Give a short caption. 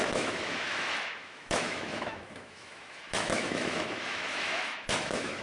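Consumer firework battery (cake) firing its shots one after another.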